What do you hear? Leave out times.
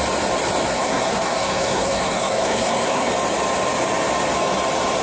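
Hair dryer running steadily, an even rushing hiss with a faint steady whine.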